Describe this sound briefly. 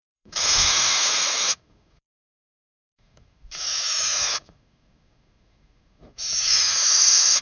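Madagascar hissing cockroach hissing, forcing air out through its breathing pores.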